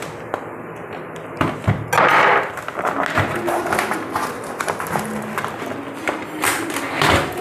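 Packing tape being torn off a cardboard box, with the cardboard rustling and tapping in between. The loudest rip comes about two seconds in, and two more come near the end.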